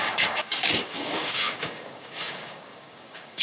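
Sheets of cardboard rustling, sliding and tapping as they are pushed into place in a window sill opening: a run of short scrapes and knocks, then quieter, with one short scrape near the end.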